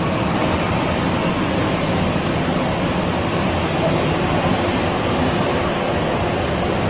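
Jet engines of an Airbus A320-family airliner running at taxi power, a steady rushing noise with a faint high whine.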